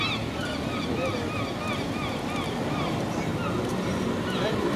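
A steady low rumble with wind on the microphone, and many short, high chirping bird calls repeating over it throughout.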